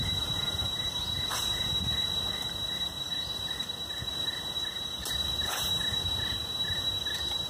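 Steady high-pitched insect drone, with three sharp clicks: one about one and a half seconds in and two close together a little past five seconds.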